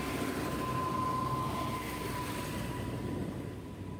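Vehicle driving on a road while a dump truck passes close by in the opposite direction: a loud, steady rumble and rush of road noise with a steady whine, swelling about a second in.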